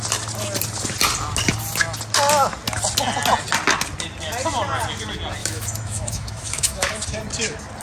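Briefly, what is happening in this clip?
Pickleball paddles striking a plastic pickleball in a doubles rally: sharp, irregular pops, with players' voices calling in between.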